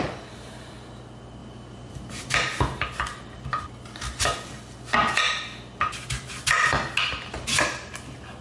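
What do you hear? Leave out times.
A knife cutting an apple on a wooden cutting board: irregular sharp knocks and clicks as the blade goes through and strikes the board.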